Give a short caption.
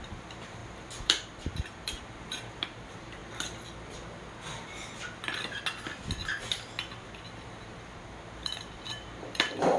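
Metal spoon clinking and scraping against the bowls as rice is stirred into a bowl of beef soup: scattered light clinks over a steady low hum.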